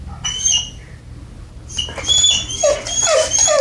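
Dog whining: one brief high whine about half a second in, then after a pause a run of high whines and falling, drawn-out whimpers over the last two seconds, the dog's annoyed protest at its TV show being paused.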